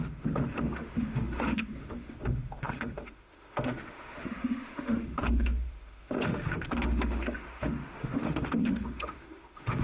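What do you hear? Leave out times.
Sea water sloshing and slapping against a paddleboard's hull close to the board-mounted camera, in irregular surges, with scattered knocks and bumps on the board and a low rumble of wind on the microphone.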